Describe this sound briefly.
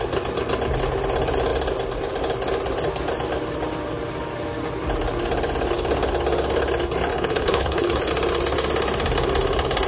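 Motorised line winder running, spooling braided fishing line off a bulk spool onto a big-game reel with a steady mechanical whirr and rattle.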